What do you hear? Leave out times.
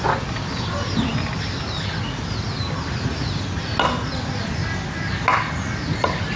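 Goslings peeping softly and repeatedly as they forage, over steady low background noise.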